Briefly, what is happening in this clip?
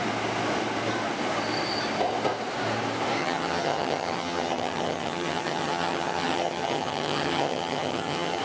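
Tokyo Rinkai Line 70-000 series electric commuter train pulling into a station platform and braking to a stop: a steady rumble of wheels on rail.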